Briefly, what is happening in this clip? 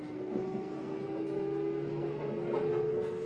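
Kintetsu 1031 series train's Hitachi GTO-VVVF inverter and traction motors whining in several tones as the train gathers speed.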